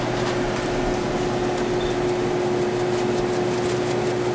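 A fan running with a steady hum and one constant mid-pitched tone.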